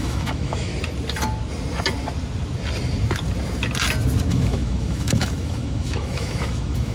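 Scattered metallic clicks and light knocks of a wrench and ratchet working an 18 mm nut on a car's stabilizer link, the sharpest knock a little past halfway, over a low steady rumble.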